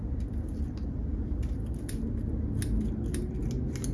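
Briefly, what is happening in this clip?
Scissors snipping at an album's plastic shrink wrap, with the wrap crinkling and tearing as it is peeled off, and scattered clicks and taps of handling. A steady low hum runs underneath.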